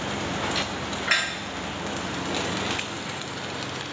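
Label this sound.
hammer, arc welder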